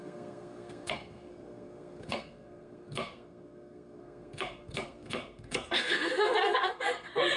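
Paring knife slicing through a peeled cucumber onto a wooden cutting board: about seven sharp knocks at uneven spacing, coming faster about four and a half seconds in. Near the end a person's voice comes in over the cutting.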